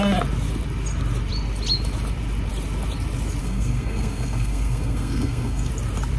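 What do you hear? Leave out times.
Zwartbles sheep bleating as they wait at the trough for feed. There are three bleats.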